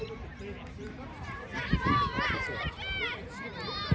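Children's voices shouting and calling out on a football pitch, growing louder from about two seconds in, over a steady outdoor background, with a single thump about two seconds in.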